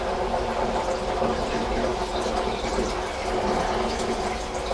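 Grape wash pouring in a steady stream from a large plastic bucket through a funnel into a stainless-steel still pot, filling the pot.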